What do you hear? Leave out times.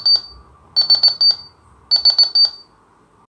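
A computer timer's alarm.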